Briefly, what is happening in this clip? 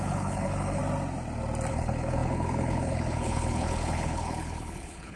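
Backhoe loader's diesel engine running and revving, its pitch rising and falling.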